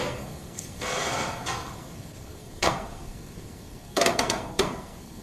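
A few short knocks and a scrape, then a quick run of sharp knocks about three and a half seconds in, the loudest of them.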